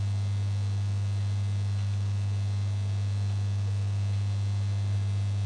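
Steady low electrical hum, mains hum picked up in the recording: one constant low tone with a fainter one an octave above.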